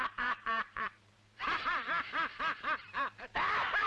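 A man laughing loudly in rapid, high-pitched bursts, with a short pause about a second in, then breaking into a longer, drawn-out laugh near the end.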